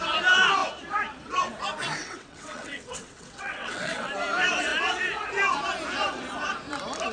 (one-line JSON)
{"title": "Rue de Sorel, Précy-sur-Oise, France - L'essentiel est invisible pour les yeux", "date": "2022-01-15 11:15:00", "description": "Match de championnat de France / poule Nord de Cécifoot opposant Précy-sur-Oise et Schiltigheim.\nBlind foot match of the French League / Nord pool, opposing Précy-sur-Oise and Schiltigheim.\nZoom H5 + clippy EM272", "latitude": "49.21", "longitude": "2.38", "altitude": "36", "timezone": "Europe/Paris"}